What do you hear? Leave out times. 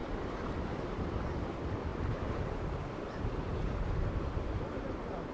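Steady rush of a fast-flowing river, with wind buffeting the microphone in a low rumble.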